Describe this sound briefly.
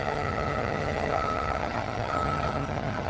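Heavy earthmoving machine running.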